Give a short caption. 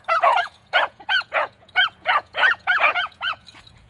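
Beagles giving tongue on a rabbit trail.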